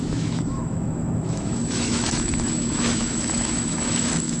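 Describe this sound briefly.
Outdoor ambience: a steady low hum and a steady faint high whine.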